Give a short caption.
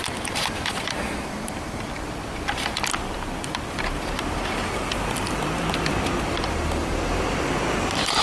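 Handling noise from the camera filming.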